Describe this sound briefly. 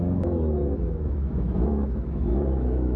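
Kawasaki ZX-10R inline-four superbike running at low speed, its engine a steady drone.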